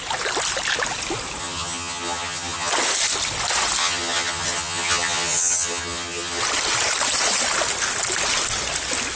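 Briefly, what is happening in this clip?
Small sea waves lapping and washing around rocks in shallow water at the shore.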